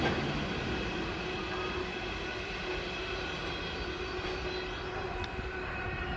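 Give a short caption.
A freight train's hopper wagons rolling away along the line, with wheel-on-rail rumble and a steady ringing from the rails.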